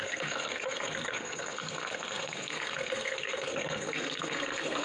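Water trickling and splashing down the tiers of a small cement tabletop waterfall fountain into its pebble-filled basins: a steady splashing with many small drips.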